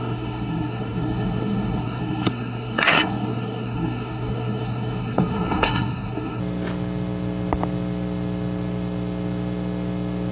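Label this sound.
electrical hum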